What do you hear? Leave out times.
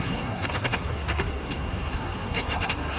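Tool and fingers working soft refractory clay: faint, irregular scratches and clicks, some in quick little runs, over a low steady hum.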